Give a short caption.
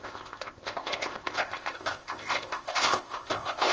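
Trailer wiring being pulled by hand through the van's plastic interior trim.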